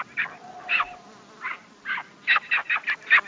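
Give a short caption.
Piglet sounds.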